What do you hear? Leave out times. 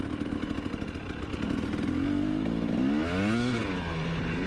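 KTM 250 SX single-cylinder two-stroke motocross engine under way, revving up and down with the throttle.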